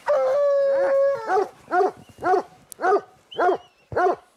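Hunting hound giving one long bawl, then barking in a steady string of about two barks a second.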